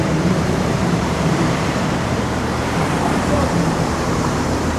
graz iv. - an der mur
an der mur